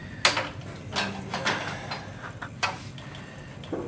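Empty plastic asthma inhalers being handled and set down on a hard surface: a run of about eight irregular clicks and knocks, the loudest about half a second in.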